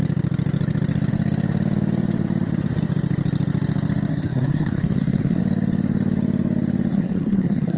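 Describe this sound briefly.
Montgomery Ward riding mower's engine running steadily while the mower drives through flooded mud.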